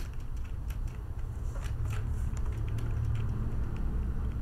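Computer keyboard typing: scattered keystroke clicks at an uneven pace, over a low steady hum.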